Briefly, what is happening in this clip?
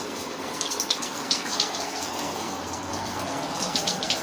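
Water spraying steadily onto a hanging down jacket, pattering and splashing on its waterproof shell, with many sharp droplet ticks.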